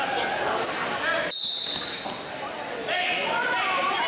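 Crowd chatter echoing in a gymnasium during a wrestling match. About halfway through, a referee's whistle blows once, a short steady high note, as the wrestlers start wrestling.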